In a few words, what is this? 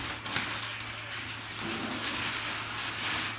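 packing paper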